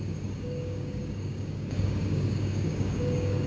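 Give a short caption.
Jet airliner engine noise.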